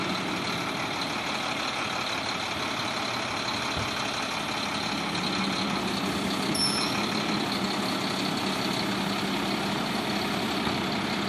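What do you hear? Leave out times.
Diesel engine of a Mack LR side-loading garbage truck running steadily at the curb while its hydraulic cart tipper works.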